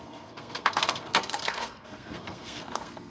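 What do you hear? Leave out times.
Scattered clicks and knocks over a low steady hum.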